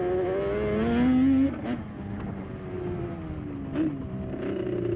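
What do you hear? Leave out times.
Quad's engine being ridden hard on sand, revving up and dropping back again and again as the throttle is opened and closed.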